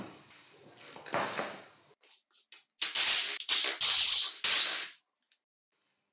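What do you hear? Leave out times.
Ryobi S-550 corded electric sheet sander running on mains power.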